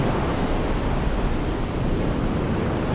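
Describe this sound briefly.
Ocean surf.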